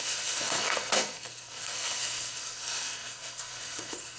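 Clear plastic packaging crinkling and rustling as it is handled, with one sharp, loud crackle about a second in.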